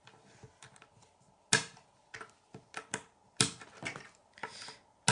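Plastic K'nex rods and connectors clicking and snapping together as they are assembled by hand: a run of irregular sharp clicks, the loudest about one and a half, three and a half and five seconds in.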